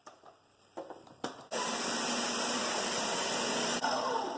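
A few clicks as the lid is fitted onto a countertop blender jar, then the blender motor starts abruptly about one and a half seconds in and runs loudly for a couple of seconds, blending a milkshake of ice cream, milk and ice again to break up the ice chunks still left. It then drops off and winds down near the end.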